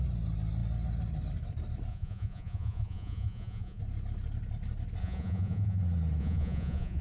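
Ford XC Fairmont's engine running, heard from inside the cabin, rising in pitch and falling back briefly at the start and again for about a second and a half past the middle as it is given throttle. The owner says its carburettor needs sorting out.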